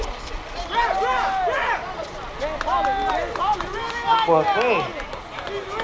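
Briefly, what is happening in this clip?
Many voices talking and calling out over one another, with overlapping shouts from players and spectators around an outdoor basketball game and no single clear speaker.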